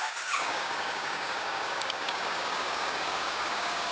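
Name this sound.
motorcycle engine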